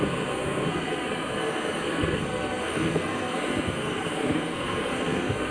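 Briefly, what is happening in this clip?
Electric hand mixer running steadily, its beaters whirring as they beat glaze in a bowl.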